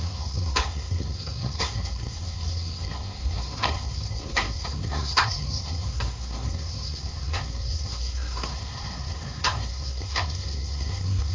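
Steady, high-pitched chirring of insects, with scattered faint clicks.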